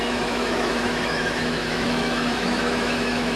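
Handheld blowtorch on a blue gas cylinder burning with its flame turned up high, giving a steady hiss.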